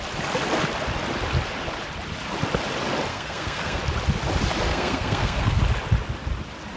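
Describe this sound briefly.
Small waves washing onto a sandy shore.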